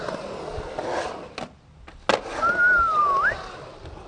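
Skateboard wheels rolling on the concrete of a skate-park bowl, with a loud sharp clack of the board about two seconds in. Just after it comes a short thin whistle that dips slightly and then rises at the end.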